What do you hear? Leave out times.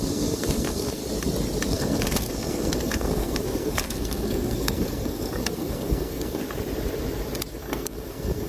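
Bicycle riding noise: a steady low rumble of tyres and moving air, with scattered clicks and rattles from the bike.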